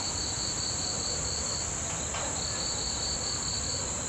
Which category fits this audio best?
Soundscapes > Other